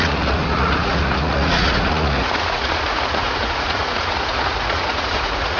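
Steady outdoor background noise: a low rumble with an even hiss over it, a few faint clicks, and a brief brighter rustle about one and a half seconds in.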